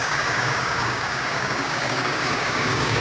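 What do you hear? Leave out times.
Märklin 'Storchenbein' tinplate 0-gauge locomotive and its wagons running on tinplate track: a steady mechanical whir and rattle.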